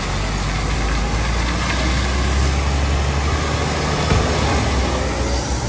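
Mack LE garbage truck's diesel engine running with a steady low rumble as the truck pulls away and turns off.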